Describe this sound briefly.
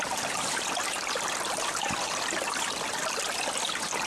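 Shallow stream trickling and babbling over stones.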